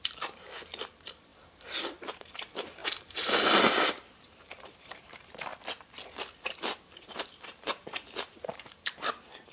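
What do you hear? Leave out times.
Close-up eating of ramen noodles.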